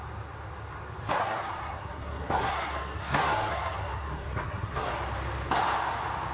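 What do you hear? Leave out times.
A padel rally.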